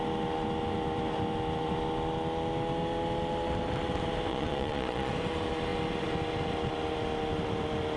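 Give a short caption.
Sport bike's engine cruising at steady revs.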